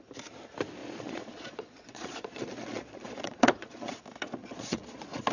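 Dashboard parts being handled and fitted as a dash light is put into its panel: rustling with several sharp plastic clicks and knocks, the loudest about three and a half seconds in and a few more near the end.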